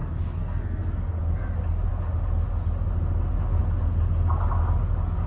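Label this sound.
train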